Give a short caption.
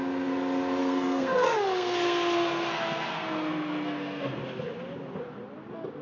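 BMW 3.0 CSL race car's 3.2-litre straight-six running at high revs.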